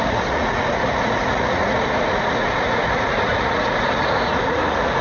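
Diesel engines of several tour coaches and buses running steadily at idle and crawling pace in a traffic jam.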